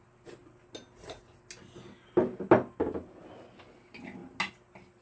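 Spoon and chopsticks clinking and scraping against ceramic bowls and plates during a meal, with a few louder knocks a little past halfway.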